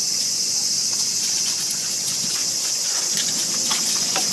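Steady high-pitched drone of insects, with light scattered clicks of puppies' paws on gravel from about one and a half seconds in.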